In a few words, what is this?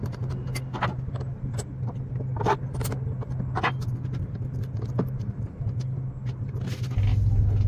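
lathe tool post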